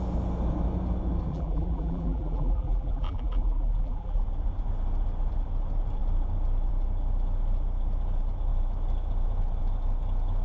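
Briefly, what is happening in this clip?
A 1998 Seagrave rescue pumper's diesel engine running steadily, heard from inside the cab.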